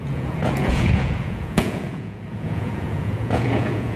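Aerial firework shells bursting: sharp bangs over a continuous low rumble from the display. The bangs come at about one, two and three and a half seconds in, with a close pair near the end.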